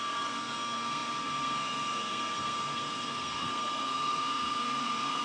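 Countertop food processor motor running steadily at full speed, its blade churning ice cream and milk into a milkshake, with a steady high whine.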